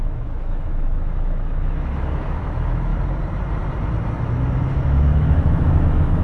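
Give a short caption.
Road train's diesel engine running on the move, with heavy road and tyre noise, heard from a camera mounted outside the truck.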